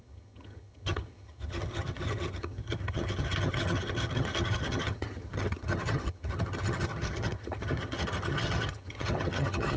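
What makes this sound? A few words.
file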